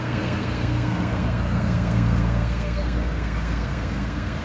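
Steady low background rumble with a few faint, short bird chirps.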